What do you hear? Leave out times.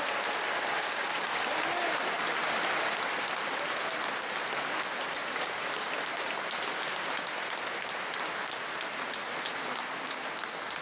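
Congregation applauding.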